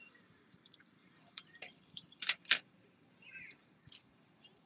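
Boiled crawfish shells cracking and snapping as they are broken and peeled by hand: a scattered series of sharp clicks, the loudest two close together about two and a half seconds in.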